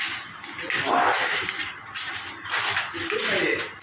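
A plastic piping bag being squeezed, with whipped cream squishing out through a large metal nozzle: a few short, soft rustling squelches. A brief murmured voice comes near the end.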